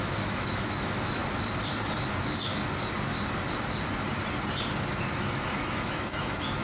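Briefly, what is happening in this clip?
Steady outdoor background rumble and hiss, with a songbird's short phrase of high, quick notes heard a few times.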